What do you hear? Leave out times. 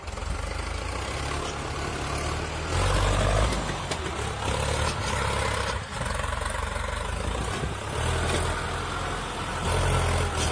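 Sonalika DI 750 III tractor's diesel engine labouring under heavy load as it hauls a loaded trolley through soft sand, its level rising and falling.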